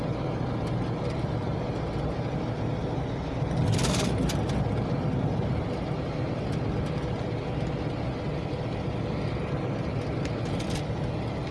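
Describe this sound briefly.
Steady road and engine noise inside a moving car cruising on a smooth highway.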